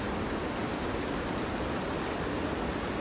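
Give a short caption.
Mountain stream rushing through boulder rapids close by: a steady, unbroken wash of whitewater.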